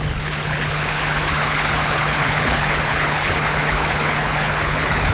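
A large crowd applauding, a steady even clatter of many hands that holds for the whole pause in the speech.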